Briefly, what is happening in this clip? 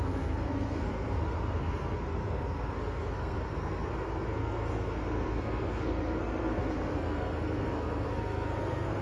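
Interior running noise of an MTR Metro-Cammell M-Train electric multiple unit: a steady low rumble of wheels on rail, with a thin steady high tone above it.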